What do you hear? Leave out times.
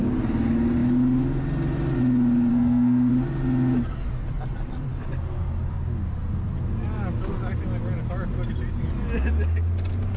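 Pickup truck driving on wet roads, its engine and road noise heard from inside the cab. Over it are a voice and held low tones that change pitch in steps.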